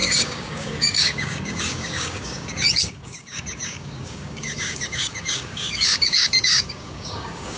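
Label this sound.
animal chirps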